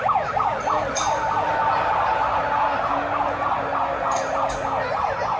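Handheld megaphone's siren sounding in fast, repeated rising and falling sweeps, sounded to announce a fishing contest.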